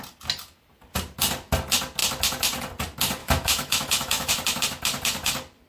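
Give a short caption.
Brigitte portable manual typewriter being typed on: fast runs of sharp key and typebar strikes in several long bursts, broken by short pauses.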